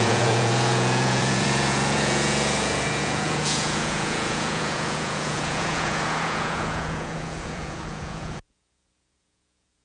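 City transit bus's diesel engine running as the bus drives away, steadily fading with distance, then cutting off abruptly about eight and a half seconds in.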